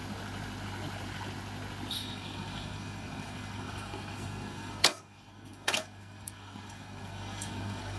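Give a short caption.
Mahindra tractor's diesel engine running steadily while its AgriBULL backhoe bucket digs through brick and concrete rubble. Scattered clinks and knocks of rubble, with three much louder sharp knocks.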